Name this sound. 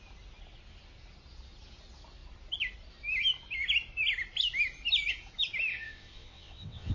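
bird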